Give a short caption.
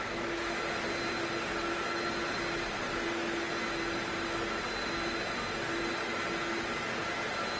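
LG ceiling cassette air conditioner indoor unit running, a loud steady rush of fan airflow with a faint whine.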